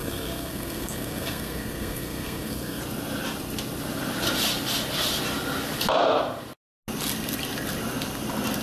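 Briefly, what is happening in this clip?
Water poured from a plastic jug into a soldered brass tank for a water-tightness test.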